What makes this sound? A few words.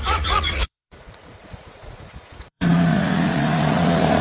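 auto rickshaw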